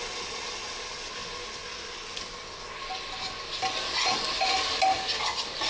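Grated tomato sizzling in hot oil with fried onion and ginger-garlic paste in a pressure cooker, being stirred. The stirring scrapes and knocks on the pot more often in the second half, with one sharp clack about five seconds in.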